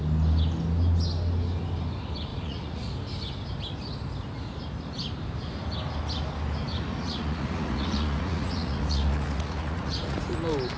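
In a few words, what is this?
bird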